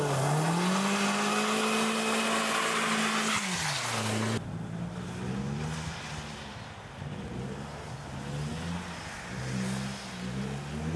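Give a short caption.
Opel Astra 2.0 turbo four-cylinder engine revving hard as the car slides and spins its tyres on snow.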